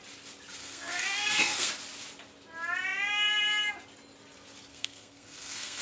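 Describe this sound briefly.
Domestic cat meowing loudly and insistently, begging for fish.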